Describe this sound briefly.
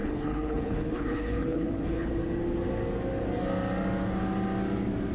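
Single-turbo 1JZ 2.5-litre straight-six with a special aftermarket exhaust, heard from inside the cabin while driving.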